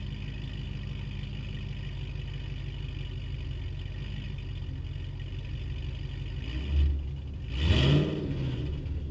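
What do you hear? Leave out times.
2011 Cadillac CTS-V's supercharged V8, fitted with headers and with its exhaust cutouts open, fires up with a flare and settles to a steady loud idle.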